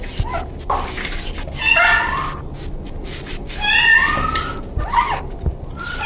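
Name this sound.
kitten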